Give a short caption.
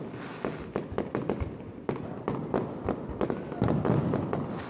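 Aerial fireworks display.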